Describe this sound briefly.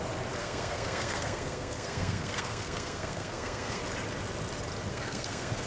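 Wind rushing over the microphone over a steady low drone from a small coastal tanker's engine running through the harbour.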